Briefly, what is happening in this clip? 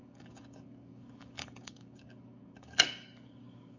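Handling of a steamed shrimp over a ceramic plate: scattered small clicks of shell and a metal spoon against the plate, with a few louder brief noises as the shell is pulled apart.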